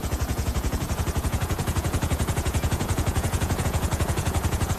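Small DC motor spinning a two-blade plastic propeller on a toy helicopter made from a plastic bottle, running steadily with a fast, even pulsing beat of about a dozen pulses a second.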